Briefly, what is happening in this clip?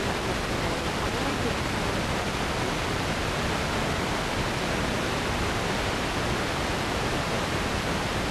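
FM radio receiver hiss: a steady rush of static from the Tecsun PL-606 with no station coming through, the aircraft-scattered signal having faded out.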